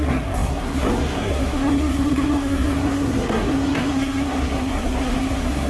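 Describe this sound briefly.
Komatsu PC130 hydraulic excavator's diesel engine running steadily under load as it digs soil and loads it into a dump truck, with a few short, sharp knocks scattered through it.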